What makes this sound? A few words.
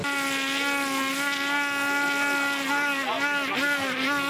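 bagpipes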